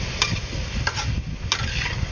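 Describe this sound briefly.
A metal spatula scraping and clanking against a steel wok as catfish pieces stir-fry and sizzle in hot oil.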